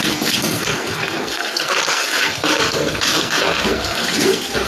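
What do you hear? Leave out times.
Tap water running into a kitchen sink while dishes are washed by hand, with a few sharp clatters of crockery and utensils.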